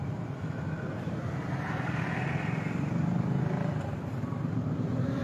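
Boat engine running steadily, a low hum under a rush of noise that swells about one and a half seconds in.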